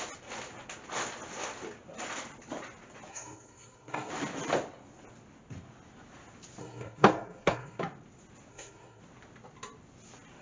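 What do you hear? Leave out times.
Off-camera rustling and clatter of packages being put away in a kitchen, irregular and continuous for most of the stretch.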